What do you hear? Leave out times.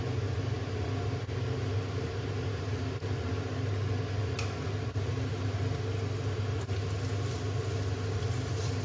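Steady low mechanical hum of a kitchen fan over a gas stove, with a few brief bursts of sizzling from food frying in a pan.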